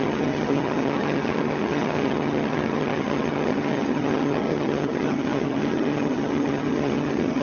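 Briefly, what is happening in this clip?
Tobu 5700 series electric train running, heard from the driver's cab: a steady rumble of wheels and motors on the track.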